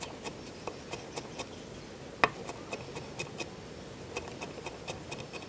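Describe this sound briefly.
Kitchen knife mincing fresh ginger on a wooden cutting board.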